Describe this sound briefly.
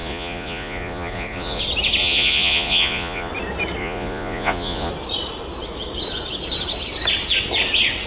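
Songbird nestlings begging for food in the nest.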